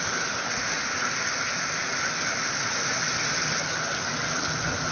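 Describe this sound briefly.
Heavy cloudburst rain pouring onto paving, a steady dense hiss.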